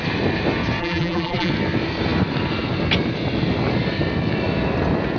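Engine of a small passenger boat running close by: a steady low rumble.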